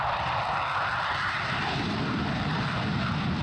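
F-16 fighter jet's single afterburning turbofan engine at full afterburner during a takeoff run and lift-off: a loud, steady jet noise that deepens about halfway through.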